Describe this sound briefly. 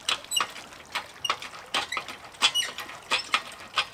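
Hand winch on an engine crane being cranked under the load of a sunken scooter.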